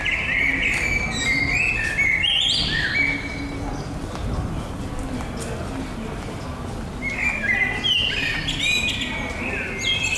bonn altstadt, amsel - abendstimmung, mai 2003